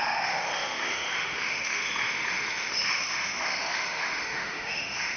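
Table tennis balls clicking off bats and tables, an irregular run of sharp pings from several rallies going on at once across the hall.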